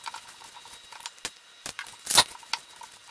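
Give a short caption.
Silicone spatula folding soft cookie dough in a stainless steel bowl: scattered small sticky clicks and squelches.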